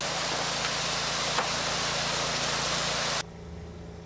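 Skateboard wheels rolling over concrete, heard close on the camera mic as a loud, steady rushing noise with a single click about one and a half seconds in. It starts suddenly just after a moment of silence and cuts off about three and a half seconds in, leaving a quieter low hum.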